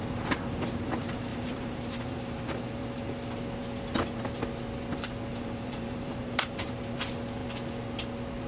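Scattered light clicks and taps of a plastic headlight assembly being handled and lined up in a car's front end, a dozen or so at irregular times, the sharpest about three and a half and six seconds in. Under them runs a steady low hum.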